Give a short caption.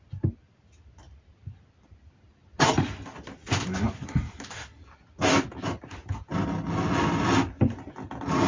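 Wooden strap cutter drawn along the edge of a hide of 6–7 oz holster and strap leather, its blade slicing off a 2½-inch strap.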